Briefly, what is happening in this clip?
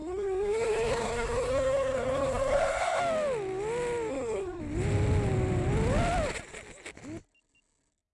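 FPV racing quadcopter's brushless motors and propellers whining.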